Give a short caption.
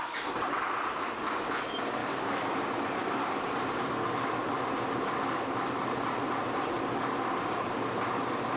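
YUMZ-6 tractor's four-cylinder diesel engine being started.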